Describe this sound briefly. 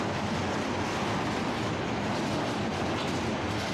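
A train running along the track: a loud, steady noise of wheels on rails that holds evenly throughout.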